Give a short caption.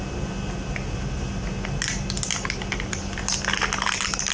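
Thin plastic takeaway bags of curry gravy crinkling and rustling as they are handled, opened and squeezed out over rice, in several bursts.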